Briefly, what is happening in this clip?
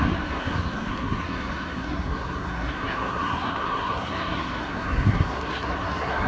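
Helicopter circling overhead.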